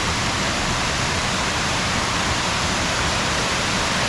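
Waterfall: a powerful, steady rush of falling water that does not let up.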